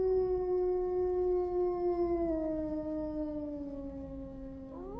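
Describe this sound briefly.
Wolves howling.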